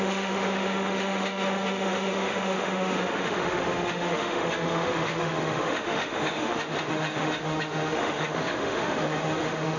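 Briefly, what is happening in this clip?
Truck-mounted borewell drilling rig and its diesel air compressor running steadily, a constant low hum under a loud rush of compressed air blowing water and cuttings up out of the borehole.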